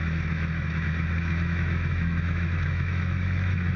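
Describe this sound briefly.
Dirt-track race car's engine running steadily at a constant, moderate speed, heard from inside the cockpit.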